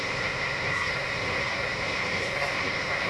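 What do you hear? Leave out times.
Steady background hiss with a faint, constant electrical hum and whine; nothing else happens.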